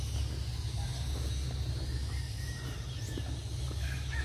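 Steady low wind rumble on the microphone, with faint bird chirps over it and a short thin whistle near the end.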